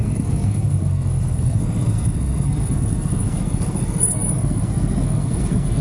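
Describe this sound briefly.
Motor scooter engines running at low speed, a steady low rumble.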